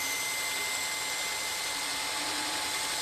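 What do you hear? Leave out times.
Flexible-shaft rotary tool running at a steady high speed, spinning a spring-loaded hone inside a model engine cylinder bore, with a steady high whine over the abrasive rasp.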